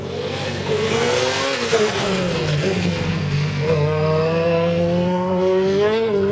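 Citroen Xsara rallycross car's engine at full race effort, pitch climbing and dropping as it accelerates, lifts and changes gear, with quick blips near the end. A loud rushing noise rides over it between about one and three seconds in as the car passes close.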